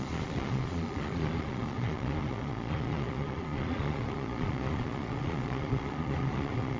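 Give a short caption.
Steady low rumble of a burning gas well blowout.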